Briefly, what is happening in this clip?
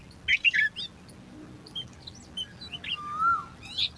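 White-eared bulbul nestlings begging with dense, short, high chirps.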